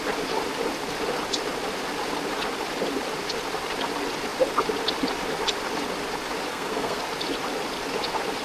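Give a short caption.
A stream or creek running steadily, an even rush of water with faint scattered ticks and splashes.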